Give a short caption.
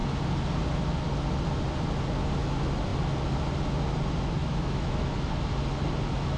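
Helicopter in flight, heard as a loud, unbroken drone: a steady wash of rotor and engine noise over a strong low hum.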